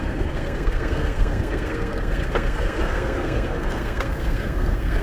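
Street ambience from a moving bicycle: a steady low rumble of wind and road noise on the microphone, with faint voices of people in the background and a few light clicks.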